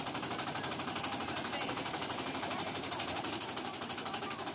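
Mine-train roller coaster car on the Thunder Mountain ride clattering along its track in a rapid, even run of clicks, heard from inside the car.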